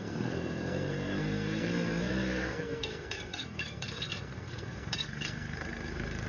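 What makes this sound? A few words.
butcher knife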